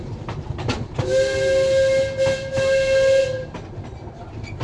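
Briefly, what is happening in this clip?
Miniature passenger train running on its track, wheels clicking irregularly over rail joints over a low rumble.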